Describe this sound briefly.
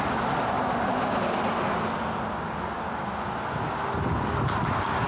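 Street traffic.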